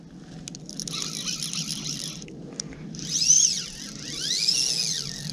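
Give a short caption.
Fly line being stripped in through the rod guides in about ten short pulls. Each pull is a hissing, squeaky zip that rises and falls in pitch, with short pauses between them.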